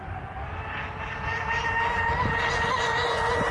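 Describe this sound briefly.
Pro Boat Zelos 48 RC catamaran's electric motors whining at high speed as it approaches and passes close.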